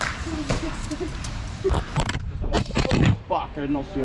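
A run of sharp knocks and thuds on concrete. The loudest come a little past two seconds and in a quick cluster around three seconds in, as a parkour landing is followed by the camera being knocked over. Faint voices come in between.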